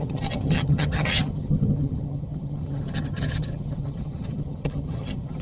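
Paper yarn crochet work rustling and crinkling in the fingers as it is handled and turned, with small scratchy clicks and two brief bursts of rustle.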